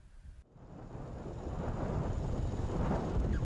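Wind buffeting the microphone of a camera carried on a moving bicycle. After a cut about half a second in it grows steadily louder as the rider gathers speed.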